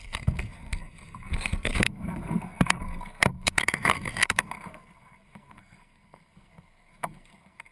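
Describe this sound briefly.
Kayak being paddled: splashing paddle strokes and water sloshing against the hull, uneven in loudness.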